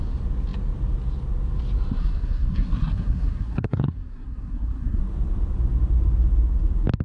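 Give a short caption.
Steady low rumble of a car driving, heard from inside the cabin.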